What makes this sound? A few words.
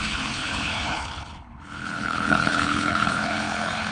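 power tool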